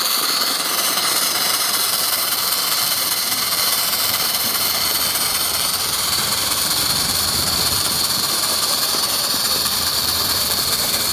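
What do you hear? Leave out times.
Live steam model of a Pennsylvania Railroad steam locomotive hissing steadily as it runs under steam.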